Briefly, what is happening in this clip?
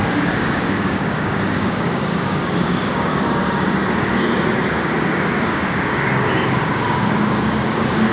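Steady road traffic on a busy city street, the mixed hum of engines and tyres going past.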